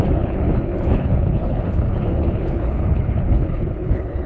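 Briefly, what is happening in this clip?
Heavy wind buffeting the microphone of an electric bike riding through rain and wind, with the rumble of tyres on the wet road underneath.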